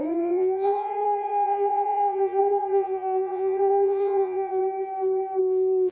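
A husky-type dog howling: one long howl that slides up in pitch at the start, holds a steady pitch for about six seconds, then cuts off abruptly.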